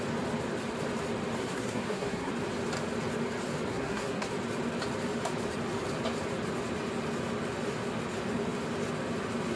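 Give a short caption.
Steady mechanical hum of room background noise, with a few faint clicks and taps scattered through it.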